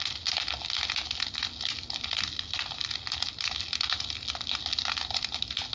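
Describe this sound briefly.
Crackling fire: a dense, irregular patter of small snaps and pops, some sharper than the rest.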